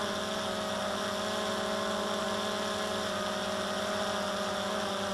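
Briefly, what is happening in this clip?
DJI Phantom 2 quadcopter's motors and propellers whining steadily, loud and close, as picked up by the camera mounted on the drone.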